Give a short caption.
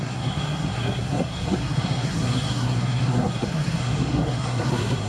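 Level crossing warning bells ringing in a steady on-off pattern as a diesel-hauled freight train approaches.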